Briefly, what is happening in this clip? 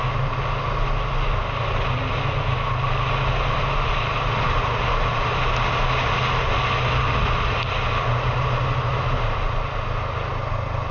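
Motorcycle engine, plausibly the rider's Honda Hornet 750 parallel-twin, running as the bike rides along.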